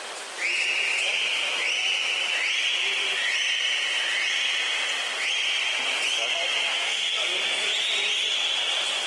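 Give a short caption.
Repeated shrill whistles, several overlapping, each rising quickly into a held note, in bursts over a steady crowd din in an indoor pool hall.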